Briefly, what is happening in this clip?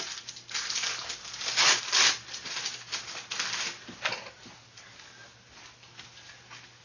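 Low knocks as a phone is handled and set down.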